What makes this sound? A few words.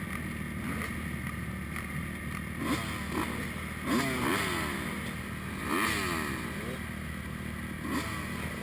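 dirt bike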